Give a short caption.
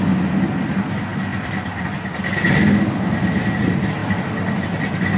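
Classic Ford car's engine idling, revved in short blips.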